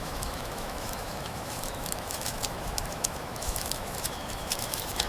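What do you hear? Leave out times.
Rustling and light handling noises: twine being wound and pulled around peeled wooden poles lying on dry grass.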